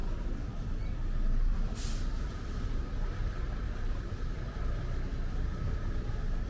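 City street traffic: a steady low rumble of cars and a small truck driving past, with one brief sharp hiss about two seconds in.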